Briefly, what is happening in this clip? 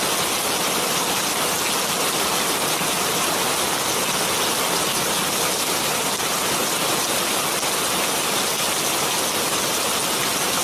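Steady hiss like falling rain, even and unbroken, with faint scattered drop-like ticks.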